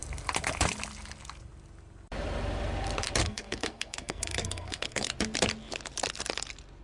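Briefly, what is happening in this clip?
Car tyre rolling over brittle objects and crushing them: a run of sharp cracks and snaps over a low rumble. The sound comes in several short takes that cut abruptly from one to the next.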